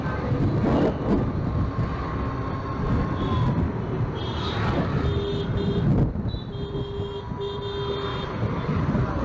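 Wind and road noise from a moving vehicle in busy street traffic. Several short horn beeps sound about halfway through.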